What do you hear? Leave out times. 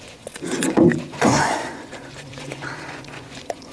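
Handling noise of a freshly caught fish being unhooked aboard a boat: scattered clicks and knocks.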